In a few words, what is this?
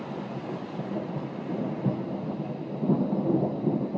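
thunder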